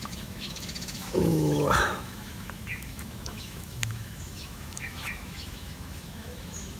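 A single short animal call about a second in, lasting under a second. Faint short ticks and chirps are scattered around it over a low background hum.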